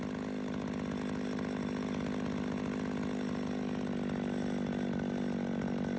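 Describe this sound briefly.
McCulloch Pro Mac 650 two-stroke chainsaw, its carburettor ungoverned, finishing a cut through a log with its pitch wavering under load.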